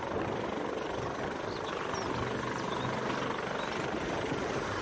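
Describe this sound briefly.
Helicopter hovering just above a helipad, its rotor and turbine running at high power: a loud, steady rush of rotor noise with a high, steady whine above it.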